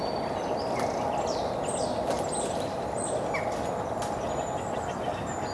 The Poplars High Street Elmfield Road
Under the eaves
the tit goes into its nest
traffic’s passing press
Electric gates and entry systems
from behind a wall
the smell of death
A runner
irritated at the van
parked across the pavement
18 March 2021, 09:24